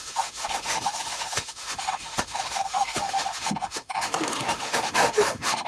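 Hand trowels scraping and rubbing wet cement plaster, in quick irregular strokes.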